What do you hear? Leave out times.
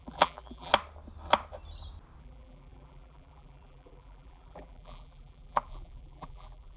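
Kitchen knife chopping vegetables on a board.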